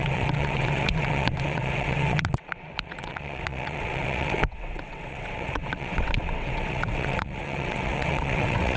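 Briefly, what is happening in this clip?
Heavy rain falling on a flooded street, a steady wash of noise with many scattered sharp taps.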